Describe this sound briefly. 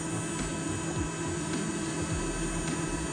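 CHIKO fume dust collector running: its blower motor gives a steady hum and rush of air, with three light clicks along the way.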